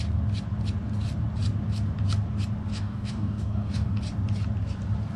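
Cloth rubbing down a fishing rod in quick back-and-forth strokes, about three a second, over a steady low hum.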